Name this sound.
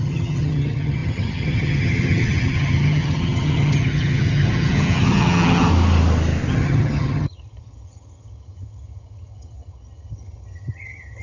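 vehicle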